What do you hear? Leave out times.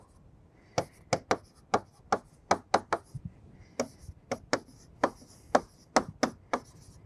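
A pen writing by hand on a wall-mounted writing board.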